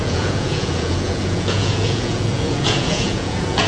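A sieve rubbing and scraping on a steel plate while rice flour is sifted, giving three short scratchy sounds about a second apart over a steady low background rumble.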